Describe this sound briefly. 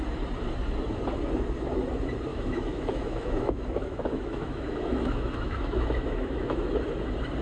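Alishan Forest Railway narrow-gauge train running, heard from the cab: a steady low rumble, with irregular clicks and knocks from the wheels on the track.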